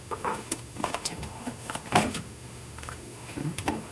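Scattered light clicks and knocks from handling the small plastic parts and screws just removed from a Gaggia Titanium espresso machine's top panel, with one louder knock about two seconds in.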